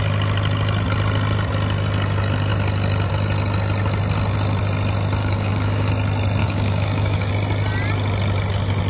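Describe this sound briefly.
Antique Case tractor engine running steadily under load as it pulls and drives a one-row corn picker picking ear corn, with the picker's machinery clattering along.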